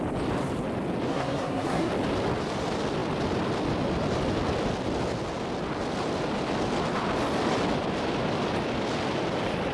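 Strong wind buffeting the microphone over water rushing and slapping past the hull of a small motorboat under way on choppy water; a steady noise with no clear breaks.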